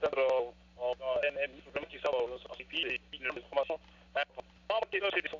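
Only speech: a voice talking over a telephone line, thin and cut off in the highs, with a steady low hum underneath.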